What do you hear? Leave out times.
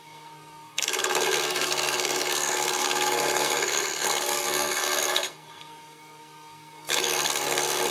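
A 3/4-inch spindle gouge cutting into a spinning square Douglas fir blank on a Grizzly variable-speed bench-top mini-lathe.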